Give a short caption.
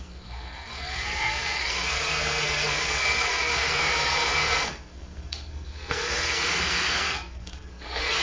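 Cordless drill/driver running into a plywood panel in seven separate runs.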